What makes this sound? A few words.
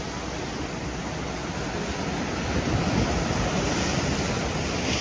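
ocean waves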